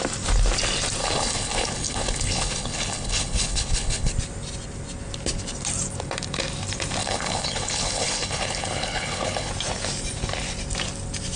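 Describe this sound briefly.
Fresh blocks of Sports Chalk gym chalk crunched and snapped apart by hand.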